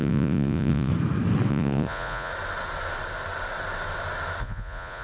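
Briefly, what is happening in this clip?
Jet fighter noise: a loud rumbling roar.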